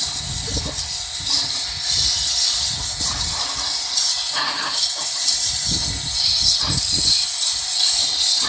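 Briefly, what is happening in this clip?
Bosch 140-bar electric pressure washer running, its jet blasting a brick at point-blank range: a loud, steady hiss of high-pressure spray, with a few irregular low rumbles.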